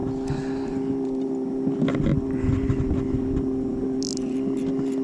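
Steady hum of an electric trolling motor on a bass boat, with a few light clicks from baitcasting reel handling and a brief hiss about three and a half seconds in.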